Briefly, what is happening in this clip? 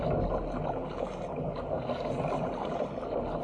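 Sea water rushing and splashing along the hull of a Stealth 457 fishing ski paddled steadily through choppy water, with the splash of the paddle blades at irregular strokes.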